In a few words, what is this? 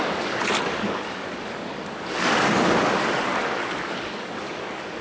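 waves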